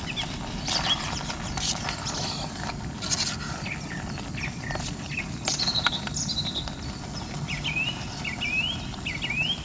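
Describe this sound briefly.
Steady hiss of a camping gas stove under a simmering pot, with birds chirping in short rising-and-falling notes now and then.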